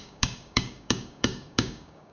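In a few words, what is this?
surgical mallet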